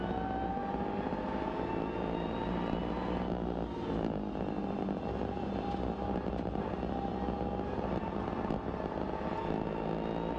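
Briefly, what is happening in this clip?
BMW E92 M3's S65 4.0-litre V8 heard from inside the cabin at full track pace, its pitch climbing under acceleration and dropping sharply at gear changes and braking, over steady road noise.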